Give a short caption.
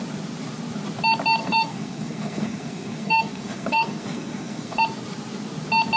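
Short key-press beeps from the keypad of a Brother MFC-7860DW printer, some single and some in quick runs of two to four, as letters are typed by tapping the same number key several times (multi-tap text entry).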